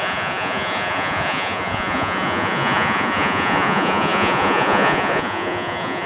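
Business jet's engines at takeoff power as it lifts off and climbs away: a steady jet rush that swells about four seconds in, then drops abruptly about five seconds in.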